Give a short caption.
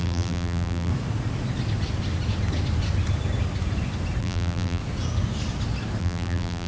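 Outdoor ambience.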